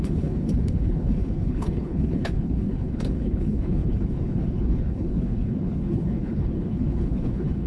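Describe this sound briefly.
Steady low rumble inside the cabin of a Boeing jet airliner taxiing after landing, with a few faint clicks or rattles now and then.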